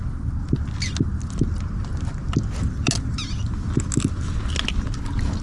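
Irregular dull knocks, about ten over six seconds, with a few sharp clicks mixed in, as a hook is worked and cut out of a large redfish held in a rubber-mesh landing net against a plastic kayak.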